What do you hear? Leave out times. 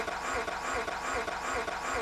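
Toyota 86's engine being cranked over by its starter without catching.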